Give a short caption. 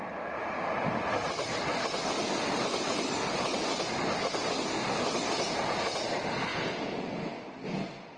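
Electric commuter train running past, steel wheels clattering over rail joints.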